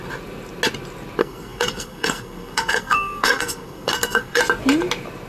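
Metal spoon scraping and clinking against an open tuna can and a small glass bowl while tuna is scooped out: a string of sharp clinks, one ringing briefly about three seconds in.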